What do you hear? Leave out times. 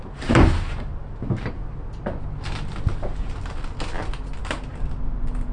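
Foam wrapping crinkling and rustling as a foam-wrapped sheet and a wooden batten are handled in an empty metal van cargo area. Several sharp knocks are spread through it.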